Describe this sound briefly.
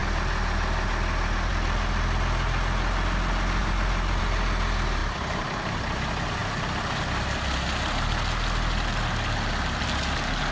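1983 International 1954 grain truck's engine running steadily.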